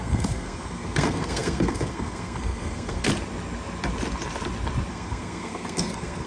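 Metal cooking pot being handled while shrimp go in: several sharp clicks and knocks, the loudest about three seconds in, over a steady low rumble.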